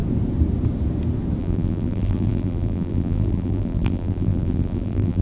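Steady low background rumble, with a few faint, sparse keyboard clicks as code is typed.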